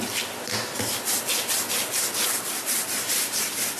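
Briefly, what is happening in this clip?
Hands working bread dough on a silicone baking mat: kneading, rolling it out with a rolling pin and pressing it flat.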